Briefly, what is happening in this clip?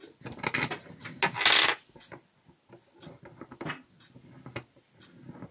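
Hard objects handled close to the microphone.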